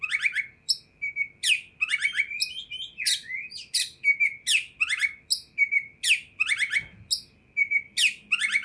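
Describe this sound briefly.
Oriental magpie-robin (kacer) singing: a long run of fast, varied whistles and sharp chirps.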